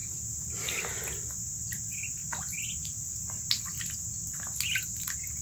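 Muscovy ducklings peeping softly a few times while paddling in a shallow bowl of water, over a steady high-pitched background trill.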